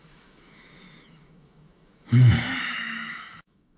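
A man's short "hmm" followed by a long breathy sigh, starting a little past halfway and ending abruptly; only faint room tone before it.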